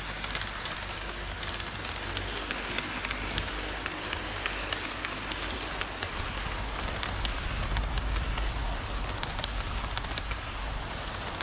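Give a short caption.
HO scale model trains running on plastic viaduct track: a steady rattling of small metal wheels over rails and rail joints.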